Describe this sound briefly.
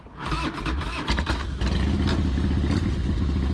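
Clanks and knocks.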